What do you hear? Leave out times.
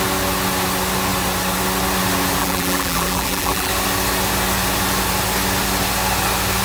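Diesel engines of a Caterpillar excavator and sand pump running steadily, over a hiss of sand-laden water gushing from a pipe onto a screen.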